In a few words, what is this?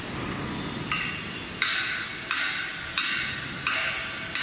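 hammer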